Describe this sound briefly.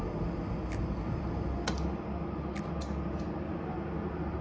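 Steady drone of running machinery on an airport ramp.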